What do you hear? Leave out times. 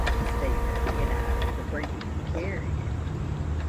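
A pressure washer's engine running with a steady low drone and hum, under a few indistinct voices.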